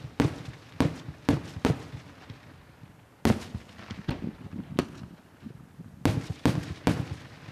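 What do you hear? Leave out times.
Daytime aerial fireworks.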